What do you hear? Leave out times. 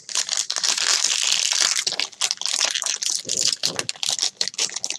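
Crinkling and tearing of the packaging of a Pokémon TCG BREAKpoint booster pack being opened by hand, in two long spells of rustling with small crackles between.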